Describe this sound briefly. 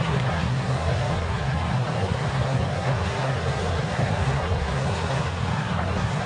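North American B-25 Mitchell's twin Wright R-2600 radial engines idling steadily on the ground, both propellers turning.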